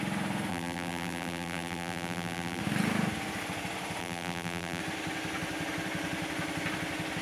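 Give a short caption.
Lifan 110cc single-cylinder four-stroke motorcycle engine in a homemade utility vehicle, running steadily at idle and revved up briefly a few times. A few short knocks are heard over it.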